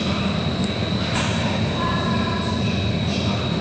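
Steady indoor background hum with an even hiss and a constant thin high-pitched whine, with faint distant voices.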